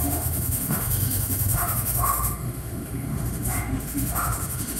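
Orange felt-tip pen scribbling on paper, rapid back-and-forth strokes colouring in a drawing, with short squeaky strokes about every half second. It is quiet, and the scratching is strongest in the first half.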